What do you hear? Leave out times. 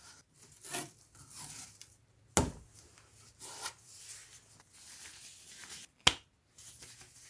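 Masking tape being pulled off the roll and torn, with paper towel rustling as it is wrapped and taped around a wooden block. The handling is broken by several sharp, short sounds.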